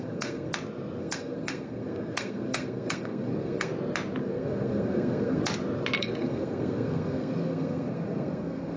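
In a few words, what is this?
blacksmith hammer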